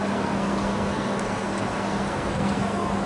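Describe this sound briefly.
Strong wind rushing through bare trees, a steady roar of noise that swells and eases slightly, with a constant low hum underneath.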